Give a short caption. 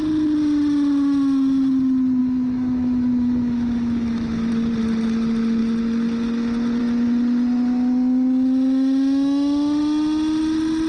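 Yamaha R6's inline-four engine running hard at high revs.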